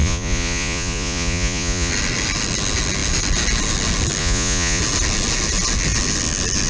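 Fishing reel's drag buzzing steadily as a hooked fish pulls line off the reel.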